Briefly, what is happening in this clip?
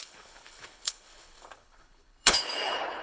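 Smith & Wesson Model 625 JM revolver in .45 ACP being fired.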